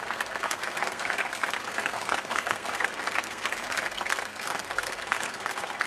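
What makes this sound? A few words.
applause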